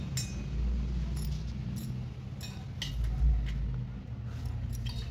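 Brass puja plate, small metal bowl and pot clinking as they are handled: about eight light, irregular clinks, some with a brief metallic ring.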